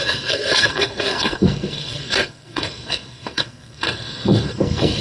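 A metal spoon clicking and tapping against a small bowl in irregular light strikes as rose water is spooned into gram flour, with one sharper click about two and a half seconds in.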